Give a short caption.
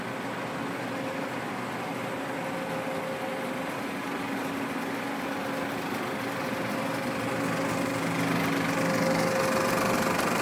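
35mm film projector running, a steady mechanical whir and clatter with a constant hum.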